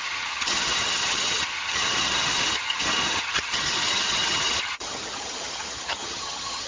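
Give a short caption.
MIG welder arcing on steel tube in short stop-start runs of crackling hiss.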